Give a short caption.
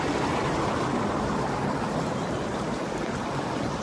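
Shallow rocky stream running and splashing over boulders and small cascades.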